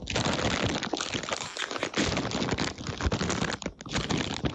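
Crinkling of a Doritos Dynamites foil chip bag handled and turned against the microphone: a dense run of crackles with two short lulls.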